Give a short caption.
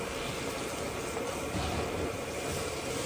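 Water running steadily from a tap or hose.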